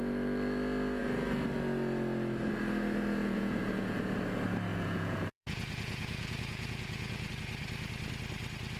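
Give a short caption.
2009 Yamaha R1 crossplane inline-four with a custom carbon exhaust.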